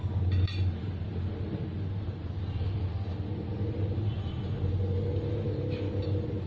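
A steady low hum and rumble, with a few light clinks of metal forks against the plate as people eat noodles.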